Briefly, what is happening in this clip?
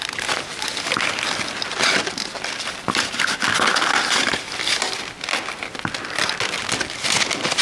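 Gloved hands handling a plastic card of toy ring caps and a cap-gun revolver: crinkling and rustling of the cap packaging, with scattered small clicks and taps.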